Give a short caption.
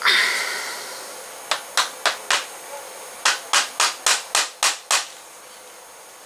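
Small hammer tapping a bent steel-wire staple into a speargun: a run of four sharp taps.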